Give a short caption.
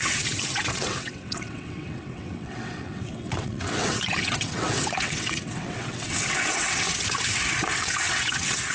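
Hands crumbling wet sand-and-cement chunks in a tub of water: gritty crunching and crackling mixed with sloshing and dripping water. It comes in bursts.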